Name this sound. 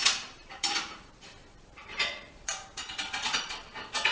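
ratchet wrench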